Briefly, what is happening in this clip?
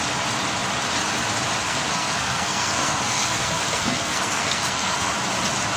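Lamb and potato roast sizzling and bubbling steadily in a frying pan over a high gas flame after hot water has been added, with a wooden spatula knocking and scraping against the pan now and then as it is stirred.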